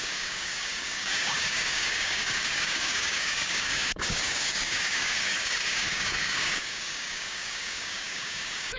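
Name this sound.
hiss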